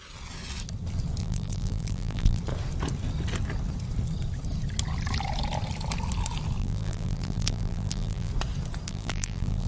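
Fire crackling over a steady low rumble, with liquid poured into a small glass from about five to seven seconds in.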